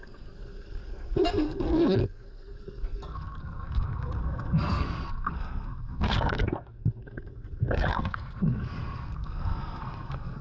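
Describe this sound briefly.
Muffled underwater sound through a camera housing: water moving around the diver, broken by many irregular knocks and clicks as he handles the spear shaft, fish and line.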